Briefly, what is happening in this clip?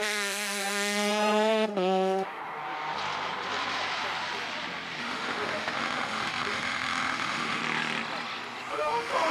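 Rally cars at full throttle on a tarmac special stage, engines revving up and dropping back with each gear change.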